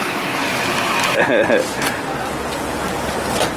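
Steady outdoor traffic noise, with a short voice sound about a second in and a few light clicks.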